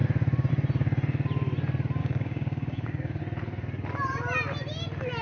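Motorcycle engine running at low revs with a fast, even low pulsing that slowly fades. High voices, likely children's, come through faintly near the end.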